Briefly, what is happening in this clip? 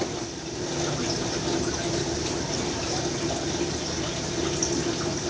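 Steady trickling, splashing water with a faint low hum underneath, as from an aquarium filter running.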